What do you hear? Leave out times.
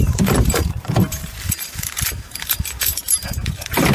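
Car keys jangling as they are carried.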